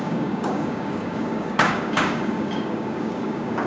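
Chalk writing on a chalkboard: a few short taps and scrapes of the chalk, the loudest a little under two seconds in, over a steady hiss.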